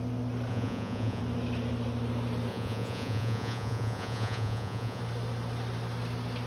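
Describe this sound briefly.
Wood chipper's engine running steadily with a low, even drone.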